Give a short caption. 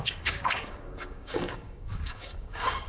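Racquetball rally on an outdoor concrete court: the ball pops sharply off racquets and the wall again and again.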